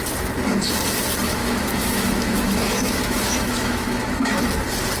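Thin plastic gloves and fish cake sheets rustling and crinkling as fish cakes are threaded onto wooden skewers by hand, with a louder rustle a little past four seconds in, over a steady low hum.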